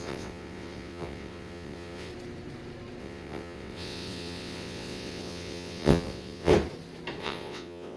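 City bus's two-leaf passenger doors closing over a steady idling hum: a hiss of air about three and a half seconds in, then two heavy thuds a little over five and a half seconds in as the leaves shut, with a few lighter clicks after. Near the end the engine note begins to rise as the bus moves off.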